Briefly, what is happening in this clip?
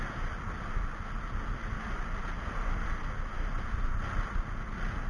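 Steady rush of wind on the microphone with a low rumble of a vehicle travelling on a road, heard as a vehicle-mounted action camera moves along.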